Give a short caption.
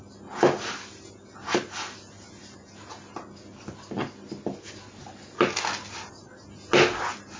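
Kitchen knife slicing a marinated cucumber on a wooden cutting board: about nine sharp knocks of the blade on the board at uneven intervals.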